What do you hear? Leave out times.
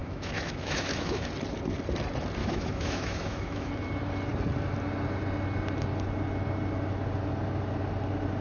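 Tissue paper rustling and crinkling as a sneaker is unwrapped from its cardboard shoebox, with scattered knocks and bumps from the box being handled.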